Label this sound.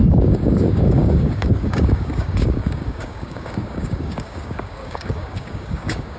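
wind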